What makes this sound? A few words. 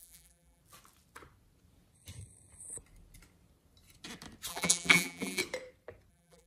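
plastic packet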